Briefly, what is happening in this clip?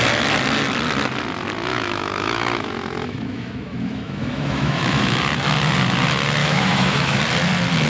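Several racing quads (sport ATVs) at full throttle, their single-cylinder engines revving and changing pitch together in a dense, wavering drone.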